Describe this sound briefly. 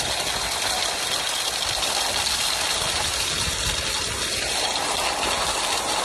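Skis gliding and scraping along a groomed cross-country track, a steady rushing, scratchy noise with an uneven low rumble of wind on the microphone.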